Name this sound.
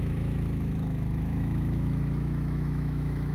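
excavator engine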